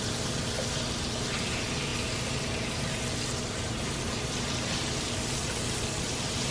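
Sheepshead fillets sizzling in melted butter in a frying pan, a steady hiss, with a low steady hum underneath.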